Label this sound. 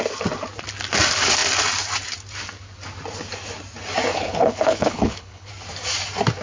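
plastic wrap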